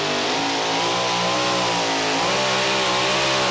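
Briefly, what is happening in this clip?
Supercharged pulling-truck engines at full throttle dragging a weight-transfer sled.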